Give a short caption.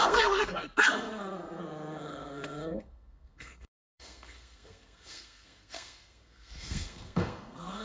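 A chihuahua growling and yowling in a string of drawn-out, pitch-bending vocal outbursts with short pauses between them.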